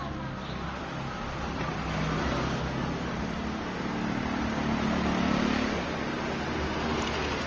Walking in the traditional market
Rode NT4+Zoom H4n
15 March 2012, ~10:00